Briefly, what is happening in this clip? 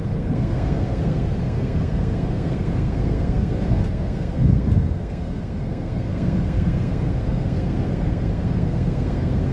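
Engine and road noise heard inside a moving vehicle's cab: a steady low rumble.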